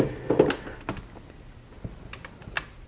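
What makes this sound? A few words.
handling noise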